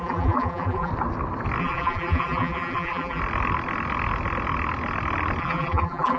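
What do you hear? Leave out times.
Riding noise from a moving bicycle: a steady rush of road and wind noise.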